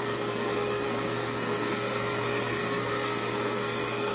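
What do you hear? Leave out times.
Cleartrak/Workhorse upright vacuum's motor running steadily with a whine, drawing suction through a tube held to the dust-filled brush housing.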